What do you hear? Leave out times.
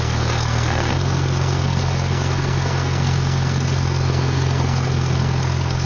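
Cessna 172's piston engine and propeller running steadily, heard from inside the cabin as a few strong low tones.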